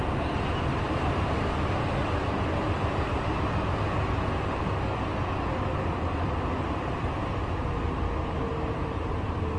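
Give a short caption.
Santiago Metro NS-93 rubber-tyred train running at speed through a tunnel, heard from inside the car: a loud, steady rumble of tyres and traction motors.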